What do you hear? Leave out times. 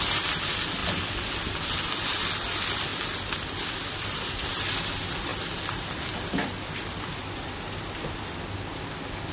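Chopped beetroot sizzling and steaming in a hot pan as it is stirred with a spatula: a steady hiss that slowly fades, with a faint click or two from the spatula.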